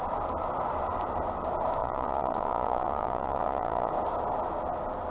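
On board a CAF Urbos 3 tram running at speed: a steady rush and rumble of wheels on rail, with a faint steady whine.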